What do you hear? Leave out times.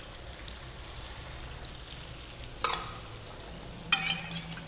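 Batter fritters (vade) deep-frying in hot oil in a kadai, a steady sizzle of bubbling oil.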